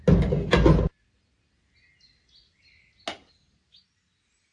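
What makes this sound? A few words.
ladle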